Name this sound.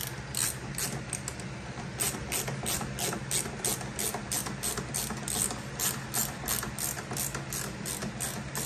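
screwdriver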